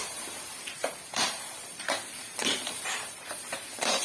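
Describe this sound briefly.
Red Vileda flat mop pushed back and forth over a wood-plank floor.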